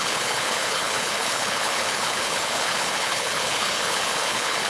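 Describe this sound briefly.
Eight gerb spark fountains of a ground firework set piece hissing in one steady, even rush.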